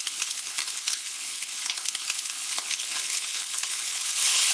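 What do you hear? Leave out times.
Fried rice sizzling in a frying pan while a wooden spoon stirs and scrapes it, with frequent light knocks of the spoon against the pan.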